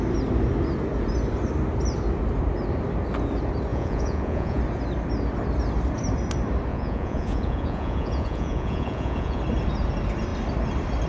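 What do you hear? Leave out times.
Outdoor ambience: a steady low rumble with small birds chirping repeatedly over it.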